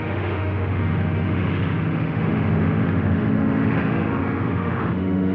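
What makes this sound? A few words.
airplane engine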